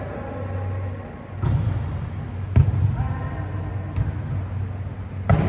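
Volleyball being struck by hand during a rally: four sharp slaps about a second and a bit apart, the loudest about three seconds in and another strong one near the end, each ringing briefly in the hall. Players call out faintly between the hits.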